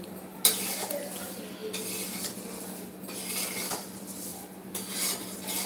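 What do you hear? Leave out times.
A steel ladle stirring and scraping dry flattened rice around a steel kadhai.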